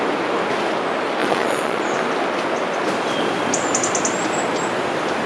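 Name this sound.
outdoor ambience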